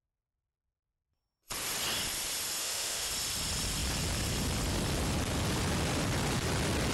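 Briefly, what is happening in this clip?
Loud, steady roar on a TVC model rocket's onboard camera: the rocket motor firing and air rushing past in flight.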